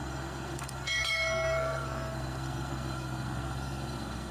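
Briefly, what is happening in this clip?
Heavy trucks' diesel engines running steadily as loaded trucks move slowly past.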